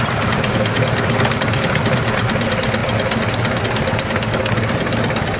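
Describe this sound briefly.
Romulus-type miniature steam locomotive running steadily.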